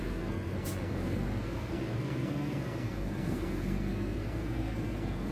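Scania OC09 diesel engine of a rear-engined city bus running steadily, heard from inside the passenger cabin, with one short click about half a second in.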